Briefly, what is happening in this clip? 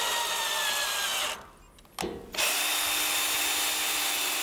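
Cordless drill driving lag screws through an aluminum L-clip into the deck.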